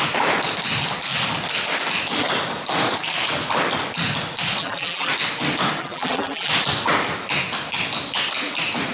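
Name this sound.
tapping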